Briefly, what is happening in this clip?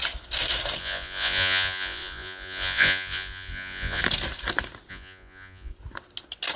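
Crinkling and tearing of a thin material, with many scattered sharp clicks.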